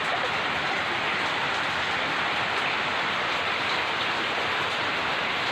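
Steady hiss of rain falling, with a few faint clicks near the start.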